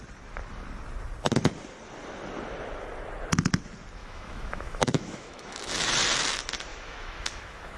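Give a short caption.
FireHawk 'The Next Big Thing' 20-shot, 500-gram firework cake firing shot after shot.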